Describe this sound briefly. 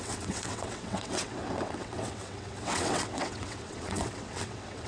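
A cat stepping and pawing about on cardboard and at a fabric cat dome: scattered soft rustles and light taps.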